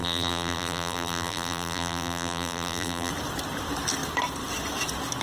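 Mutton masala cooking in oil in an open clay haandi: a steady sizzle, at the stage where the oil is rising back to the top. A light click about four seconds in.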